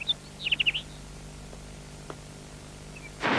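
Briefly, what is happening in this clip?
Small birds chirping in a few quick bursts of high tweets.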